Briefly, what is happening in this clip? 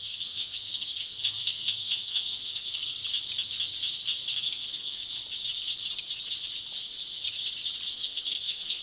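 Steady, high-pitched swamp chorus of many small calling animals: a dense trill of rapid pulses.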